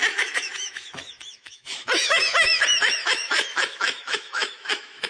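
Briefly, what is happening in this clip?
Laughter: a long run of short, pitched "yaa"-like laughing bursts.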